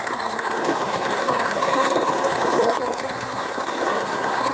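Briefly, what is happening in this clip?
Small gauge one live steam locomotive running on track, with a steady hiss of steam and mechanical chatter.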